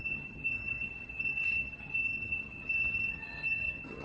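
A high-pitched squeal at one steady pitch, breaking off and starting again about every half second, over a low rumble of hall noise.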